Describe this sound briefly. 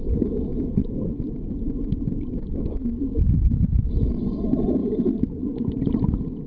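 Muffled underwater sound picked up by a submerged camera.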